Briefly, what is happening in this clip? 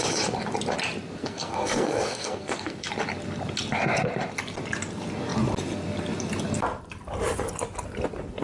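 Close-miked eating: chewing and biting with wet mouth noises and short sharp clicks of chopsticks and a spoon.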